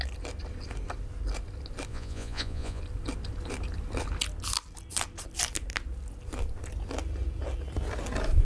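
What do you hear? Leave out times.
Close-miked eating sounds: chewing and biting mouthfuls of mansaf rice with yogurt-sauced lamb, with crisp crunches of fresh cucumber and the wet squish of fingers pressing rice into balls.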